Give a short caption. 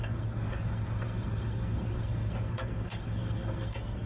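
Scattered metallic clicks and clinks of a wrench and hands working the fuel injection line fittings of a diesel truck engine.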